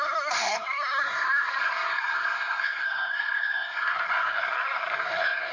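Fire engine siren winding down, its wail falling slowly and steadily in pitch. A short, sharp blast cuts in under half a second in.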